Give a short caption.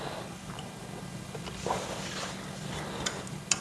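Allen key clicking and clinking against metal screws as they are tightened down.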